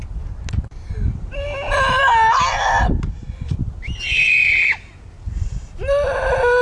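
Children's voices making loud, wordless cries and shrieks: a short gliding call at the start, then three long drawn-out cries, the middle one high and shrill.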